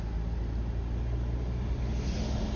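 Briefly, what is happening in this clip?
Car interior noise while driving: a steady low drone of engine and tyres.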